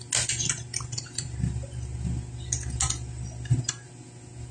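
Typing on an HP laptop keyboard: a run of irregular key clicks as a chat message is typed, stopping a little before four seconds in.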